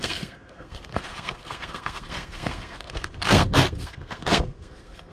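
Camper trailer canvas rustling and scraping as it is pushed and tucked by hand, with louder bursts of rustling about three and a half seconds in and again a second later.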